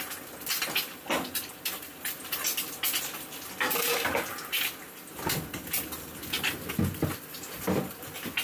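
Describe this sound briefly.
A spatula scraping and tapping in a frying pan, stirring cooked rice into stir-fried vegetables for bibimbap, in irregular clicks and short scrapes.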